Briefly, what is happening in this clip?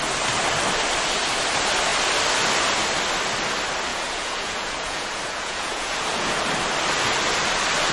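Ocean surf washing onto a beach.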